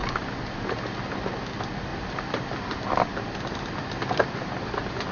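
Plastic clicks and light knocks from a Sebo Evolution 350 upright vacuum's body being worked loose from its floor head, irregular and a few per second at most, the loudest a little past halfway. The steady hum of a running air conditioner and floor fan lies underneath.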